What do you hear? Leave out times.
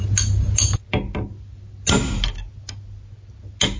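Sharp metal clicks and taps as the parts of an old pipe vice are handled and worked loose.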